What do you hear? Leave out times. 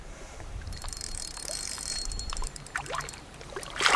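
Spinning fishing reel being cranked to bring in a hooked rainbow trout, ticking in a rapid, even run of clicks.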